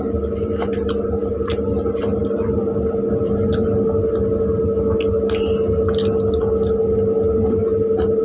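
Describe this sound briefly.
Close-up eating of pav bhaji by hand: chewing, wet squishing of bread soaked in gravy, and scattered mouth clicks and smacks. A loud steady hum runs underneath throughout.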